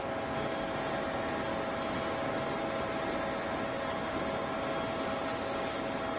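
CNC metal-spinning lathe running: a loud, steady mechanical noise with a constant hum tone in it.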